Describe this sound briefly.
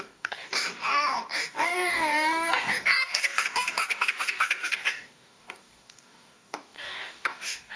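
Toddler laughing hard in long runs of quick, repeated belly laughs. A couple of wavering, high-pitched cries come between the runs.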